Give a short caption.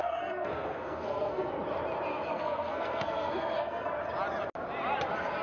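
Many voices talking and calling at once, too mixed to make out words.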